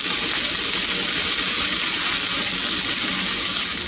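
Halved Brussels sprouts sizzling in butter and olive oil in a cast-iron skillet: a steady hiss of the hot fat as the moisture in the leaves turns to steam. It eases slightly near the end.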